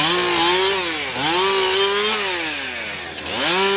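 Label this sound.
chainsaw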